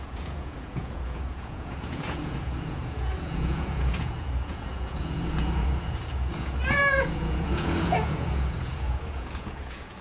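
A baby's brief, high-pitched, wavering squeal about six and a half seconds in, with a fainter short cry a second later, over scattered faint knocks.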